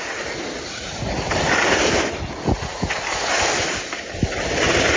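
Skis scraping and hissing over snow at speed, the noise swelling about three times as with each turn, with wind buffeting the microphone. A few short knocks land in the middle.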